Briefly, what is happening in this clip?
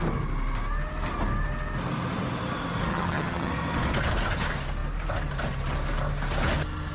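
Scorpion automated side-loader garbage truck working at the curb: its diesel engine running and revving, a hydraulic whine rising and falling in pitch as the arm works, with clanks and hisses of air.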